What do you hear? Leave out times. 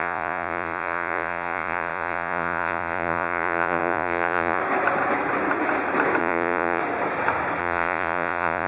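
Running noise of a Vietnamese sleeper train heard from inside the carriage: a steady rushing noise with scattered sharp clicks.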